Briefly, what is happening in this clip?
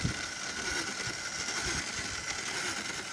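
Small electric motor driving a tricycle's front tyre through a roller pressed against it: a friction drive running. A quieter steady hum comes first.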